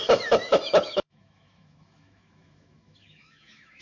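A person laughing hard in rapid pulses, about five a second, that cut off suddenly about a second in. A faint low hum follows, then faint chirps of budgerigars near the end.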